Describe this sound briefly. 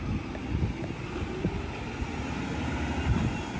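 Mack split-body side-loading garbage truck running at the curb.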